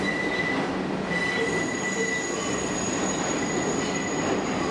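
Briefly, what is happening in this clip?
R62A subway train's steel wheels squealing as it creeps around the tight South Ferry loop curve, high steady squeal tones coming and going over the continuous running rumble, with occasional clacks from the rail joints.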